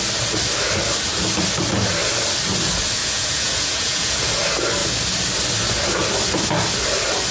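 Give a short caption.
Steady hiss with a few short knocks as a sewer inspection camera's push cable is pulled back through the pipe.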